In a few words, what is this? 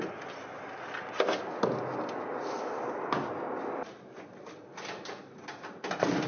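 car parts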